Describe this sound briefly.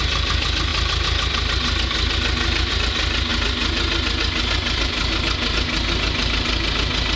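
Cummins 4BT four-cylinder turbo diesel in a Ford Ranger pickup running steadily with a diesel clatter as the truck pushes against a tree trunk.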